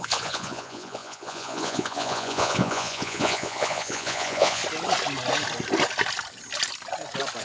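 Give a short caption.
A hound digging and scrabbling through wet mud and muddy water inside a burrow, splashing busily.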